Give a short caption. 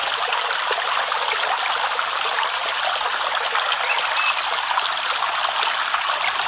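Shallow river running steadily over gravel close to the microphone, with a few small splashes as someone wades in and sits down in the water.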